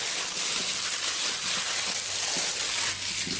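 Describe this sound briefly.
Paper and plastic packaging being handled: a paper leaflet rustling and plastic wrapping crinkling in several bursts.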